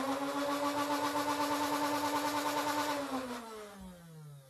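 Flywheel motors of a Nerf M41A Pulse Rifle blaster, run off a LiPo battery, humming steadily at full revs, then winding down in falling pitch over the last second or so as the rev trigger is let go.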